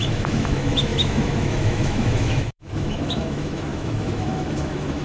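Duckling peeping: a handful of short, high peeps, some in quick pairs, over a steady low hum. The sound cuts out for an instant just before the third second.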